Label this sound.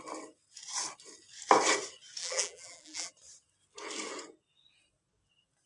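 grinding stone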